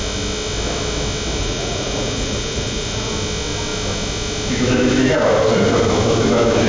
Poznan, Piatkowo district, library entrance - lamp buzz
hypnotic buzz of the lamps in the main hall of the library + distant sounds of the activity in the building